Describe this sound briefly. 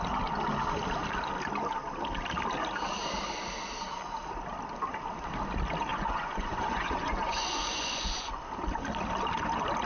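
Scuba diver breathing through a regulator underwater.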